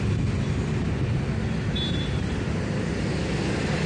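Road traffic on a busy city street: a steady rumble of passing vehicles, with a short high beep about two seconds in.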